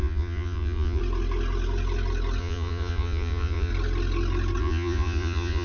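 MerCruiser 5.7 V8 sterndrive engine idling steadily with the boat out of the water on a hose-fed flushing muff. It is running on fresh water to flush the descaling fluid out of the cooling system.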